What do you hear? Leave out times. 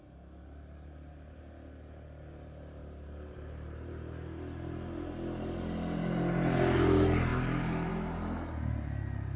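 Two motor vehicles pass by one after the other, each engine sound slowly growing to a peak and fading away.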